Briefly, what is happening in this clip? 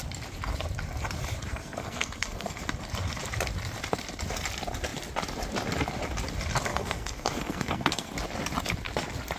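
Several horses walking on a loose rocky trail: hooves clopping and knocking on stones in an irregular patter of sharp clicks, over a low rumble.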